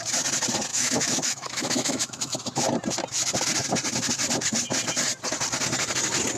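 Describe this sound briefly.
Plastic scrub brush scrubbing a wet, soapy panel in quick, irregular strokes.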